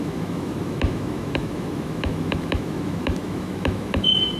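A stylus tip tapping and clicking on a tablet's glass screen while handwriting: about a dozen light, irregular clicks.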